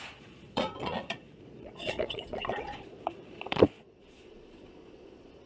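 Metal camping cookware clinking as a metal mug, its lid and a small gas stove's wire pot stand are handled: five or six sharp clinks over about four and a half seconds, the last the loudest. Then a faint steady hiss.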